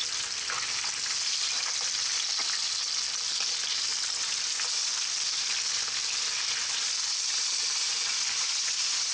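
Flour-dusted whole sardines shallow-frying in hot sunflower oil in a skillet: a steady sizzle.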